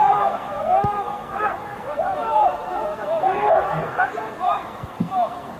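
Several people's voices calling and shouting over one another from across the field, too far off to make out words. There is a short dull thud about half a second in.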